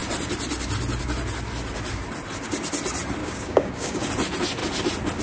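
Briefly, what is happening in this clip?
Continuous rubbing and scraping on a boot under repair, quick hand strokes with a few small knocks, over a low steady hum.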